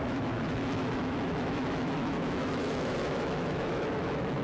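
Sukhoi fighter jet's engines heard from the ground as it flies overhead: a loud, steady jet noise.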